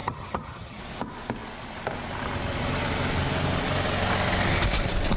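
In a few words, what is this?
relay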